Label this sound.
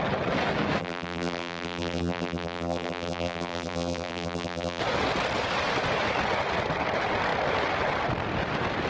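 motorboat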